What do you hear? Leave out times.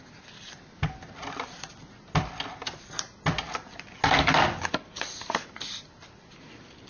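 Handheld adhesive tape runner laying glue onto a paper oval, with the paper handled and pressed down: scattered small clicks and short rasps.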